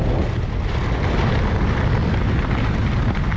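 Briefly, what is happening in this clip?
Wind buffeting the microphone in a steady, heavy low rumble, swelling and easing in gusts.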